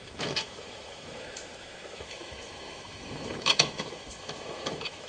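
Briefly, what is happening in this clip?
Handling noise from a handheld camera being moved: scattered short knocks and rustles over a faint steady hiss.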